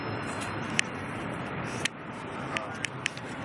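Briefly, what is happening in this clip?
Steady rumble and rush of a high-speed bullet train heard from inside the passenger car while running at speed, with a few sharp clicks along the way.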